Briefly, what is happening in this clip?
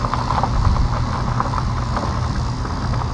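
A vehicle engine idling steadily, with faint light ticks scattered over it.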